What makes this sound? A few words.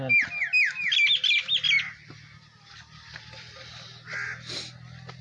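bird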